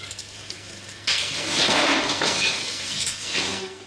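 Cutlery clinking on plates, then about a second in a sudden loud crackling clatter lasting about two seconds: a prank popper firecracker going off on the floor beside a diner's table.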